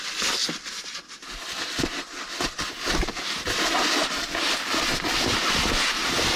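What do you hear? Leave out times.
Irregular rustling of fabric and nylon gear being handled, a backpack rummaged through and a sleeping bag pushed onto a wooden plank bunk, with a few soft knocks.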